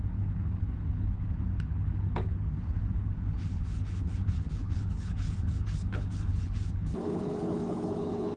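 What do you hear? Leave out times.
Wood lathe running with a steady low hum while a cloth rubs toner onto the spinning cedar bowl.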